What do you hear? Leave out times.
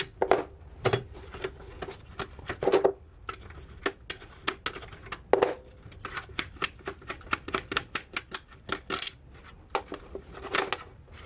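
Metal clinks, taps and scraping from hand disassembly of a rusty steel two-burner propane camping stove: a leg being worked off at its bolt and a screwdriver at the body's corner. The clatter is irregular.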